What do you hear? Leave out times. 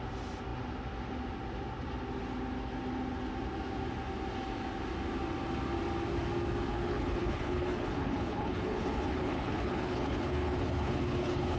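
Two TasRail TR-class diesel-electric locomotives hauling a log train, their engines working under load and growing steadily louder as they approach.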